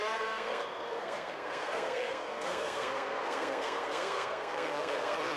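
Several 250cc two-stroke supercross motorcycles racing, their engines revving up and down in overlapping, wavering pitches, with one climbing sharply about a second in.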